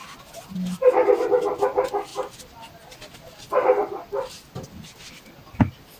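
An animal's drawn-out, wavering cries: a long one of about a second and a half, then two shorter ones, with a single sharp knock between the last two.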